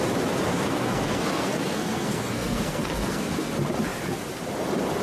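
Ocean surf: a steady rushing wash of waves, a little fuller in the first couple of seconds.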